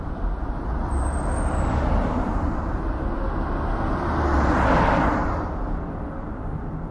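Traffic noise: a vehicle passes, swelling to its loudest about four and a half seconds in and then fading, over a steady low rumble. A short high squeal comes about one and a half seconds in.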